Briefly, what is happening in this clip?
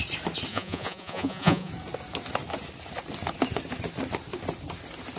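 A cloth towel rubbing over a plastic headlamp lens.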